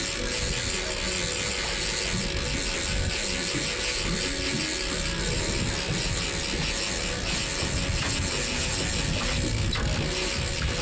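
Fishing reel being wound in steadily, its ratchet giving a fast, even ticking that stops near the end.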